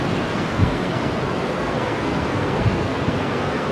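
Steady rushing of a fast river's rapids, an even, unbroken wash of water noise.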